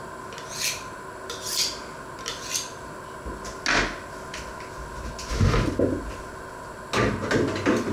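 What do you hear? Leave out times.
Kitchen work sounds: knocks and clatter of dishes, cutlery and a wooden board being handled.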